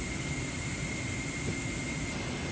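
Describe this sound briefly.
Steady airliner cabin noise inside a Boeing 777-300ER.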